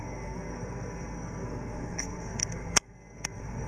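Steady mechanical hum. A sharp click comes about three seconds in, the hum dips briefly, and a second click follows half a second later.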